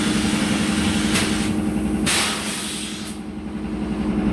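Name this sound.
factory machine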